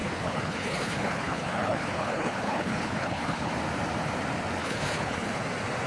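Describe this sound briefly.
Muddy floodwater of a monsoon-swollen desert creek rushing past in a steady, even wash of noise.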